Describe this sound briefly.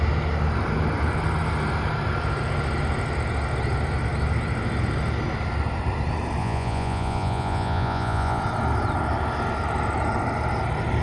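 New Holland CX740 combine harvesters running at a distance: a steady low drone of engines and threshing machinery.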